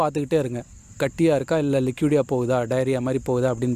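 A voice talking almost without pause, with a steady high-pitched chirring of crickets behind it throughout.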